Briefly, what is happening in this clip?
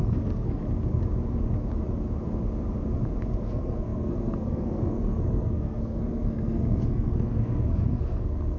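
A car driving steadily, heard from inside its cabin: an even low rumble of engine and tyres on the road.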